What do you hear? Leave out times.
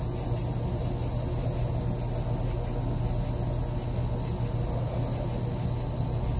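Crickets chirping in a dense, unbroken high-pitched chorus, over a faint steady low hum.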